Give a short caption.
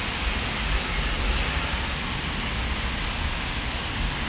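Traffic on a rain-wet road: tyres hissing on wet asphalt over a steady low rumble.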